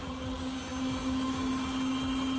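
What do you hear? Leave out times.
Electric blender motor running steadily with a constant hum, churning a jar of coconut shake mix.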